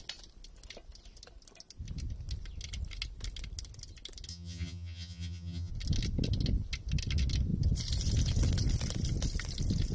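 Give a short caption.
Green chillies frying in hot oil in an aluminium kadai over a wood fire.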